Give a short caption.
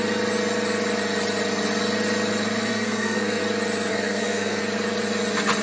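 Case 1830 skid steer loader's diesel engine running steadily while it lifts a heavy crate on its forks.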